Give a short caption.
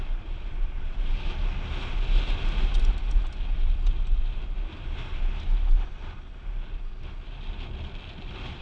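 Wind buffeting the microphone of a helmet camera on a mountain bike at speed, over the hiss of knobby tyres rolling on a dry dirt trail, with occasional small knocks and rattles.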